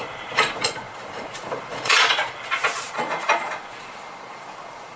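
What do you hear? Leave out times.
Steel crossbar of a SafeRacks wall-mounted tire rack clanking against its steel side bracket as it is fitted into place: a handful of sharp metal knocks.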